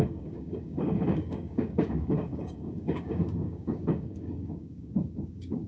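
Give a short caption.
TGV passenger train running, heard from inside the carriage.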